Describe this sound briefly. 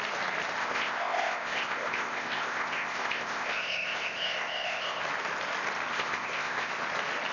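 Audience applause: many hands clapping in a dense, steady patter that holds at one level throughout.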